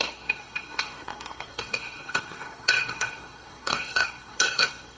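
A metal ladle clinks and scrapes against a china plate and the rim of a stainless steel pot as okra is pushed off the plate into the pot. The clinks come as a run of about a dozen sharp, ringing knocks, the loudest near the middle and about four and a half seconds in, then die away as the stirring starts.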